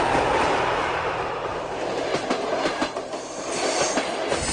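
A train passing close by: the rushing noise of the rolling cars, with the wheels clacking over the rail joints, a quick run of sharp clacks in the middle.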